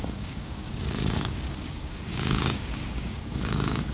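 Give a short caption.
Domestic cat purring quietly and continuously, the purr swelling and fading in a slow, even rhythm with each breath in and out.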